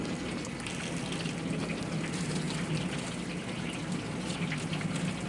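Water pouring and splashing into a plastic bucket, filling it quickly; a steady gushing that stops abruptly near the end.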